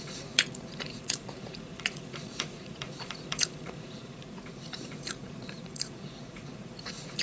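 Close-miked chewing of a Frosted Strawberry Milkshake Pop-Tart, with irregular crisp crunches and mouth clicks, the sharpest about half a second in.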